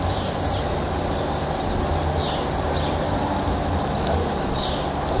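Steady outdoor background of an even high-pitched insect-like hiss over a low rumble, with a few faint short chirps.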